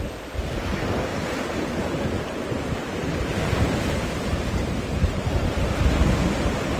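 Small surf breaking and washing up on a sandy shore: a steady wash of waves, with wind buffeting the microphone in low gusts at times.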